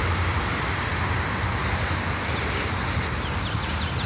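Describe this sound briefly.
Steady low outdoor rumble.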